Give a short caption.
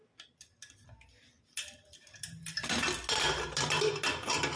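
Aluminium pressure cooker being opened: light clicks.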